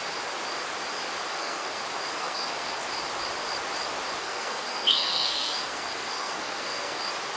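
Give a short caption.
An insect trills steadily with a high, evenly pulsing note.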